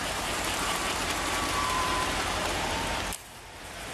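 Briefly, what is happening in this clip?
American Flyer S-gauge toy trains running on the layout: steady whirring of the locomotives' motors and gearing and the rattle of wheels on the track, over a low hum.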